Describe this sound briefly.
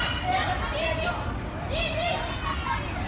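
A young child's high-pitched babble and short vocal calls.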